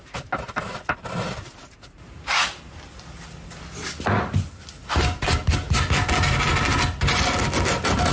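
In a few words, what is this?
hand chamfering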